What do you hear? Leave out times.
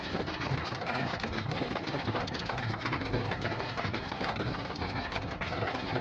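Hailstorm: hail and heavy rain falling hard, a dense, steady patter of countless small impacts.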